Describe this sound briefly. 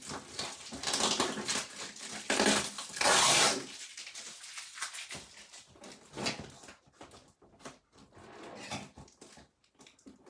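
Packing tape being cut with scissors and ripped off a cardboard box.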